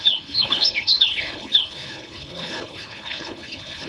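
Small birds chirping: a quick run of short, sweeping chirps in the first two seconds, then only faint background.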